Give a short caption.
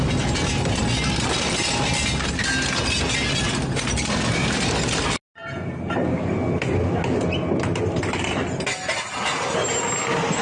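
Industrial metal shredder's rotating cutter blades crushing alloy motorcycle wheels: continuous loud crunching, cracking and clanking of metal breaking apart.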